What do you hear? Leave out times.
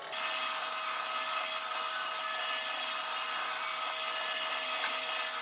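A Ridgid bandsaw running and cutting through dense olivewood: a steady motor hum with the continuous rasp of the blade in the wood.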